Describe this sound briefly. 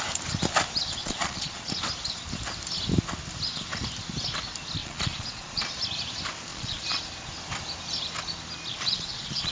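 Horse's hooves cantering on a sand arena: a steady run of soft hoofbeats.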